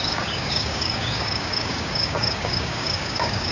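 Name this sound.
insect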